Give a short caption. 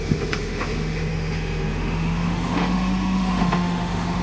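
Escorts Digmax backhoe loader's diesel engine running steadily under load, with the hydraulic whine rising and falling as the boom and bucket dig.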